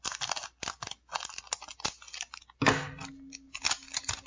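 Scissors snipping across the top of a foil booster pack, a quick run of short crisp cuts and crinkles, followed about three seconds in by a louder rustle of the foil wrapper as the pack is opened.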